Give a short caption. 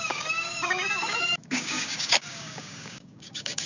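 Wooden boards scraped and shuffled on a concrete floor in three short bursts as they are laid out.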